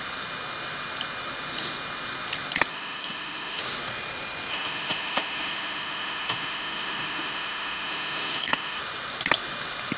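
Computer mouse clicking: four sharp single clicks, one about two and a half seconds in and three close together near the end, with a few faint lighter ticks in between.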